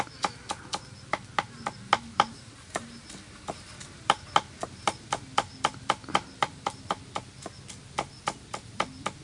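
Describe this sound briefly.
Cleaver chopping garlic on a thick wooden chopping block.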